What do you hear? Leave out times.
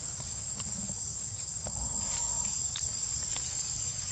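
Steady high-pitched drone of insects, with a low rumble beneath and a few short calls now and then.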